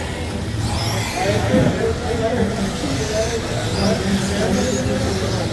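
Electric radio-controlled stock buggies whining faintly, their pitch rising and falling as they run the track, over voices and a steady low hum.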